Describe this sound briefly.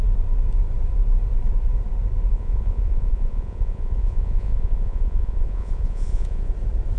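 Steady low road and engine rumble inside a Ford EcoSport's cabin as it is driven.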